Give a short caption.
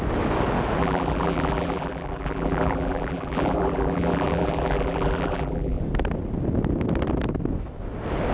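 Loud wind buffeting the microphone of a camera carried high in the air: a rushing roar that swells and eases in gusts, with a brief fluttering patch late on.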